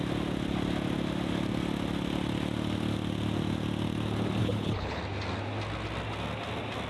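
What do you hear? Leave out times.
Engines of a kid-size mini Jeep and a John Deere farm tractor with a front loader running as they drive. The steady engine hum changes pitch abruptly a few times as the shots change.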